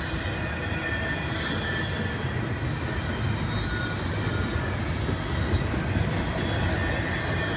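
Double-stack intermodal freight cars rolling past: a steady rumble of steel wheels on rail, with a faint high wheel squeal running through it.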